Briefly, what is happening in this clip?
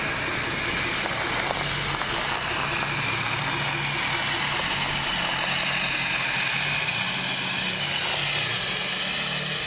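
Ford Super Duty pickup truck driving past and pulling away.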